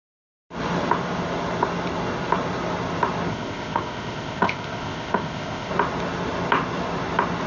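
Chef's knife dicing a stick of cheese on a thin plastic cutting mat: about a dozen evenly spaced knocks of the blade through the cheese onto the board, roughly three every two seconds, over a steady low hum. The sound cuts in abruptly just under a second in.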